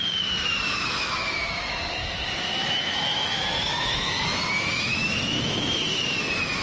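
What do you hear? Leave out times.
Boeing 707 (CC-137) Pratt & Whitney JT3D turbofan jet engines whining as the jetliner taxis past on the apron.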